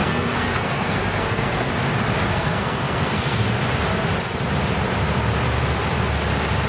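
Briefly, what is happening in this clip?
City buses and taxis running in heavy street traffic: steady diesel bus engine rumble and tyre noise, with a couple of short hisses typical of bus air brakes.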